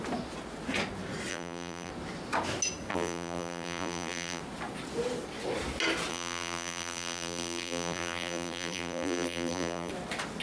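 Scattered clinks, taps and knocks of small objects being handled and set down, a few of them sharp, with a brief metallic ring about two and a half seconds in.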